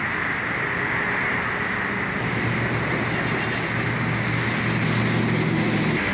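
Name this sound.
car door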